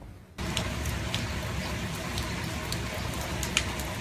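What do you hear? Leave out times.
A domestic cat meows: a faint short call.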